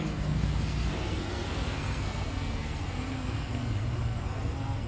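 Honda HR-V RS turbocharged engine idling steadily through a newly fitted aftermarket stainless muffler, a low even drone from the exhaust tip.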